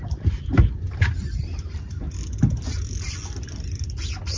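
A fishing reel being cranked on a retrieve: a mechanical whirring with a few light knocks, over a steady low rumble.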